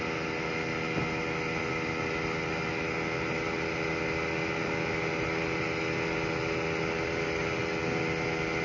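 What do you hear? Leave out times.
Yamaha 200 hp two-stroke V6 outboard motor running at a steady high throttle, with the rush of water and spray from the boat at speed.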